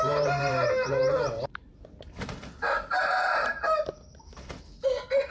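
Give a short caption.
Fighting-breed roosters crowing, three separate crows.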